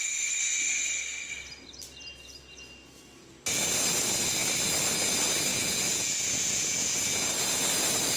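Handheld electric cutter running at high speed with a high whine, then cutting into a plastered ceiling from about four seconds in, a loud steady grinding noise as the wall is chased for wiring.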